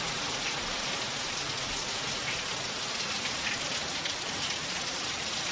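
Steady rain falling, with water dripping and streaming off the edge of an overhanging roof.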